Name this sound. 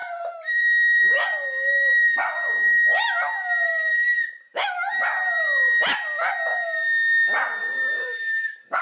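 dog howl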